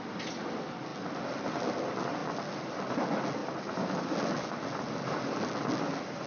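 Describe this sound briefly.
Subway train running through a tunnel, with a steady rumble of wheels on rail and scattered rail clicks.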